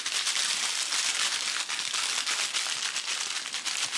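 Crinkly plastic rustling and crackling steadily, close up: a dense stream of tiny crackles that does not let up.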